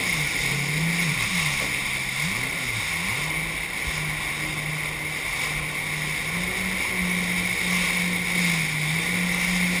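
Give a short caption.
Jet ski engine running under way on open sea, with water and spray rushing against the hull.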